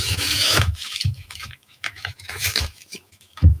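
A cardboard mailer torn open along its tear strip, the cardboard shredding for about a second, followed by lighter rustling of the cardboard and a single thump near the end.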